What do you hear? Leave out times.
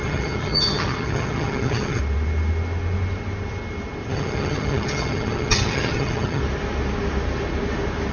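Steady roar of a glassblowing studio's gas-fired glory hole and furnace with its ventilation fan.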